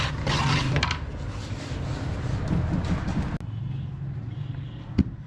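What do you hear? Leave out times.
A steel blade scraping across wet cement in a mould, in rasping strokes over a steady low hum. Later comes a single sharp knock.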